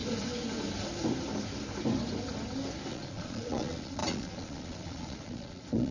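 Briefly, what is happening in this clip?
Food sizzling as it fries in a pan on a gas stove while it is stirred, with a few light clinks of the utensil against the pan.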